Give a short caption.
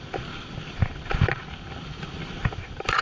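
Mountain bike ridden fast down a dry dirt trail: steady rumble of tyres on dirt and gravel, with frequent sharp knocks and rattles as the bike hits bumps and jumps.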